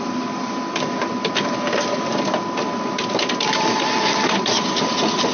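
Office multifunction printer running: a thin steady whine under irregular clicks and clatter that get busier about halfway through.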